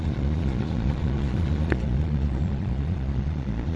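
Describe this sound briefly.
Diesel engine and road noise of an International LT625 semi-truck cruising steadily, heard from inside the cab as a continuous low drone with a few faint clicks.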